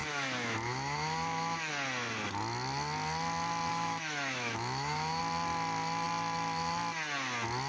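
Tanaka 20cc two-stroke brush cutter engine revved up and down by hand at the carburettor throttle, several quick blips and a few longer holds at high revs. It picks up and drops back sharply each time, responding quickly to the throttle.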